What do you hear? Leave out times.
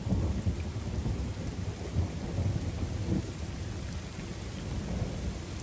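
Steady rain falling.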